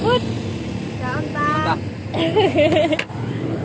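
A road vehicle's engine running past, a steady low rumble under short bursts of people talking.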